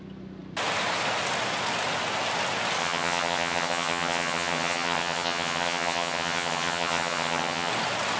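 Steady rain falling on a car's glass, an even hiss that cuts in suddenly about a second in.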